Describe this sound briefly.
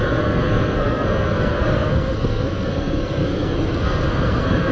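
Steady noise of a moving vehicle mixed with wind buffeting the microphone.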